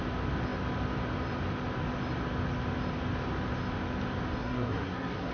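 Steady electrical hum with an even hiss underneath, unchanging throughout, with no distinct knocks or clicks.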